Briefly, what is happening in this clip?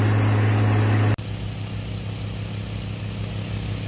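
Airport crash fire truck's diesel engine running steadily while it pumps water through its roof boom nozzle, a loud constant drone with a strong low hum.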